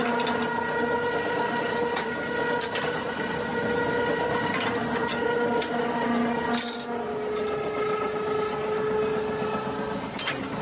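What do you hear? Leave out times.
Metal clanks and knocks from a spanner working the swing-bolt clamps on the door of a vulcanizing autoclave used to cure rubber hoses. A steady droning tone runs underneath and shifts pitch a few times.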